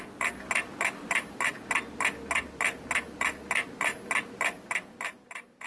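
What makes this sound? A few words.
clock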